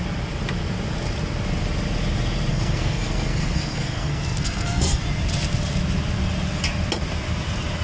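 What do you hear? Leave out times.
Roadside street ambience.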